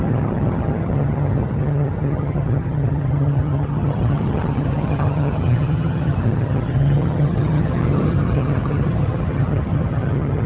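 Street traffic: cars and a full-size pickup truck driving past close by, a steady engine and tyre rumble that swells as each vehicle goes by, loudest around the middle.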